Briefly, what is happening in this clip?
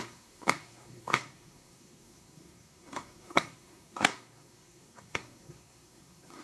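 Broad-bladed kitchen knife chopping red onion and tomato on a plastic cutting board: irregular sharp knocks of the blade hitting the board.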